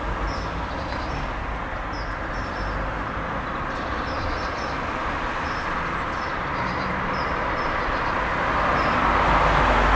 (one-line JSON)
{"title": "Suburban Manchester", "date": "2010-02-27 23:16:00", "description": "I wish the cars would stop, so that I can enjoy the birdsong...", "latitude": "53.54", "longitude": "-2.28", "altitude": "103", "timezone": "Europe/London"}